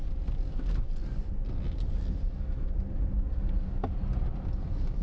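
Chevrolet Colorado pickup heard from inside the cab as it drives off: a steady, loud, low engine and road rumble, with a faint steady hum and a couple of light clicks.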